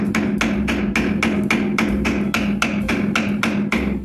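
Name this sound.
hammer and chisel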